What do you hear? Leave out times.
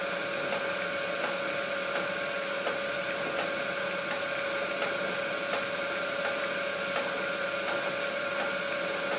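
A small machine running steadily: a constant hum with fine, rapid ticking and no change in speed.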